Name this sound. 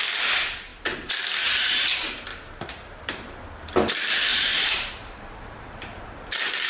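ratchet wrench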